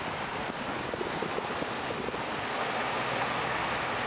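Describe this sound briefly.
Wind rushing over the microphone of a camera carried by a parasail rider, with a motorboat's engine and the churn of its wake underneath.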